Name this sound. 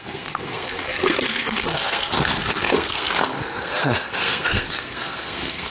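fish splashing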